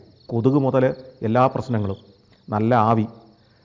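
A man talking in Malayalam in three short phrases with pauses between them, over a steady high-pitched trill of crickets.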